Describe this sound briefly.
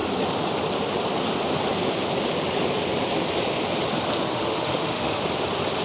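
Shallow mountain stream running over stones: a steady rush of water.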